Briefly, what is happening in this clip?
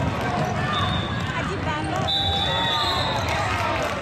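Echoing gym noise at a youth basketball game: many voices chattering, with a basketball bouncing on the hardwood floor at times and a few short high-pitched tones.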